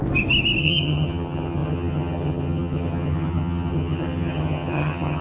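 Steady drone of an engine running, with a low hum that holds an even pitch. Near the start, a brief run of quick high chirps sounds over it.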